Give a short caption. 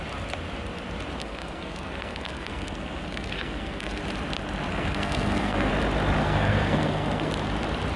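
Snowy city street with a low traffic rumble.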